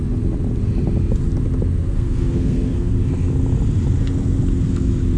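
Kayak drive running with a steady hum of several tones, under a low rumble of wind on the microphone, as the kayak moves across the water.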